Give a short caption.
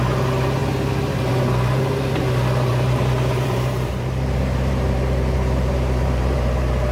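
Diesel engine of a JCB 3DX backhoe loader running steadily as the machine loads soil, a deep even hum.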